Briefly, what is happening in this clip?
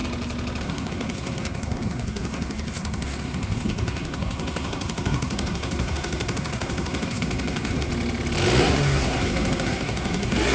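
Benelli Quattronove 49X 50 cc scooter engine revved up and down several times on its stand.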